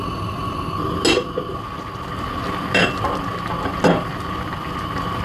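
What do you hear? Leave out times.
Stew boiling in a glass pot on a gas burner.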